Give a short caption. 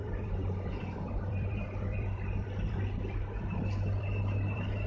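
Inside a moving car's cabin: steady engine and tyre noise, a low hum over a constant road rush.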